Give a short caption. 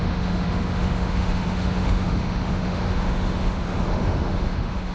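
Jaguar E-Type Series 3 V12 engine heard from the open cockpit while driving.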